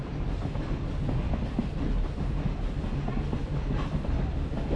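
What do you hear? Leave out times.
Passenger train running, heard from aboard: a steady rumble of wheels on the rails.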